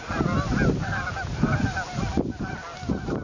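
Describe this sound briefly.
A large flock of geese honking continuously, many calls overlapping, with gusts of wind buffeting the microphone.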